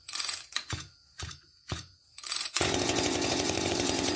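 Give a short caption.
Maruyama MB260 26cc two-stroke brush cutter being pull-started.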